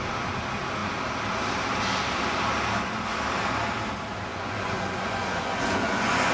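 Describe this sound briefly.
Single-deck diesel bus approaching and driving past close by, its engine running with a steady low hum.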